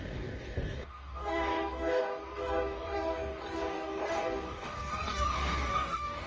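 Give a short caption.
Freight train of tank cars rolling past close by: wheel rumble and the clickety-clack of wheels over rail joints.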